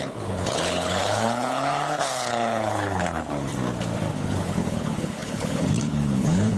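Modified Suzuki off-road 4x4's engine revving up and down under load. It climbs to a high peak about two seconds in, then drops, and gives quick rev blips near the end.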